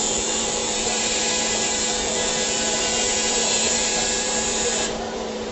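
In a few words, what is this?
surgical burr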